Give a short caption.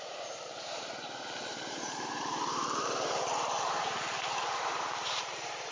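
A motor vehicle passing by.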